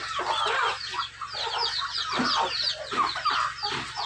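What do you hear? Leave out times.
Chickens clucking and cheeping while they feed, with a dense stream of short, high, falling calls.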